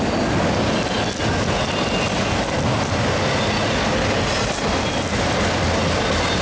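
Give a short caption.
Freight train of autorack cars rolling past close by: a steady, loud rumble and clatter of steel wheels on the rails.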